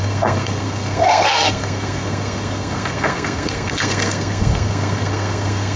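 Turkmenian eagle-owl bathing in a shallow water tray: a loud splash about one and a half seconds in as it shakes itself in the water, then smaller splashes and flaps a couple of seconds later.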